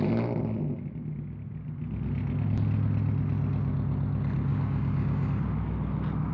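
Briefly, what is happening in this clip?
Toyota Celica 2ZZ-GE inline-four running through a 3-inch straight-pipe exhaust.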